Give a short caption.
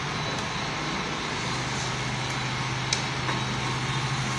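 Perforated steel skimmer spoon clinking and scraping against a ceramic plate as fried rice is spooned out.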